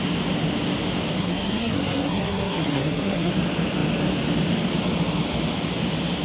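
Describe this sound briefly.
Steady station platform noise with a low hum beside a stopped 500 Series shinkansen standing with its doors open.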